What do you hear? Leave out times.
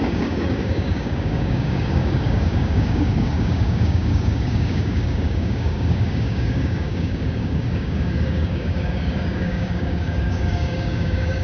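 Double-stack container freight train rolling past: a steady heavy rumble of steel wheels on the rails.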